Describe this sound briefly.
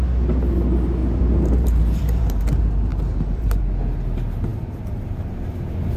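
Arriva London bus engine running with a steady low drone, heard inside the passenger cabin.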